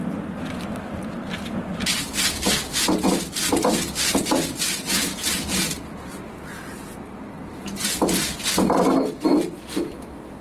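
Stone roller rubbed back and forth on a flat grinding stone (ammikallu), crushing grated coconut: a rhythmic scraping of stone on stone at about three strokes a second, in two bouts, the first about one and a half seconds in and the second about seven and a half seconds in.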